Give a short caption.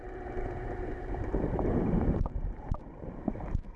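Steady multi-tone hum of the koi pond's water pump, heard through the water, with sharp knocks now and then.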